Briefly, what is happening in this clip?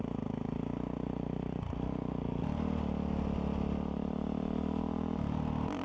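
Yamaha WR450F single-cylinder four-stroke dirt bike engine under way, heard from the rider's seat. Its pitch rises and falls again and again as the throttle is worked through the gears.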